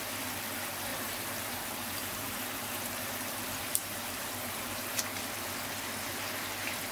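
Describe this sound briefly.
Daikon radish slices sizzling steadily in oil in a frying pan, with chopsticks clicking against the slices and pan now and then, most often past the two-thirds mark.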